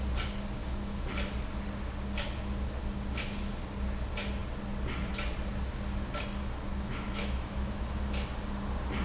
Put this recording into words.
Hotel Delta in, Dzierżoniów, former Reichenbach, waiting... (Sony PCM D50)